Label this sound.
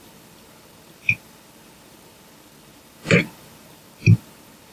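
computer mouse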